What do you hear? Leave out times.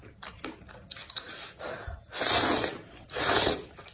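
Luosifen rice noodles being slurped up out of spicy broth.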